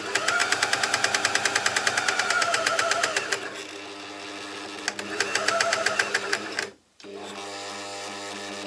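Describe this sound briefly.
Juki MCS-1500N coverstitch machine stitching a hem in four runs, its motor speeding up and slowing, with brief stops between.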